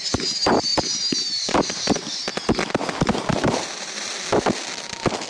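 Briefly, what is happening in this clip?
Fireworks going off.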